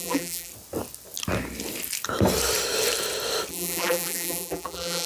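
Cooked rice and saag being mixed and squeezed by a bare hand: irregular wet squishing with small sticky clicks.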